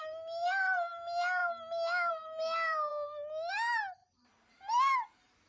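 Several kittens meowing at once: one long, drawn-out meow with shorter meows overlapping it, ending about three and a half seconds in, then two short separate meows.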